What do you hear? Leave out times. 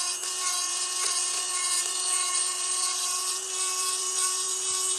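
Rotary tool spinning an acorn-shaped burr inside a two-stroke cylinder's intake port, roughening the metal port walls: a steady high whine with grinding.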